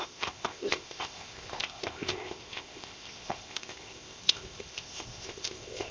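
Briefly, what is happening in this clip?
A person eating close to the microphone.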